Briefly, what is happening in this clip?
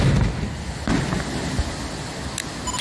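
Aerial fireworks shells bursting overhead.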